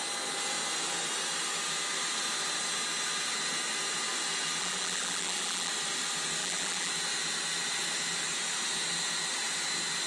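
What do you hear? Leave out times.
Electric air pump inflating an inflatable swim ring.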